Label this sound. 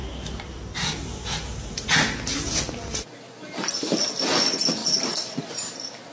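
dog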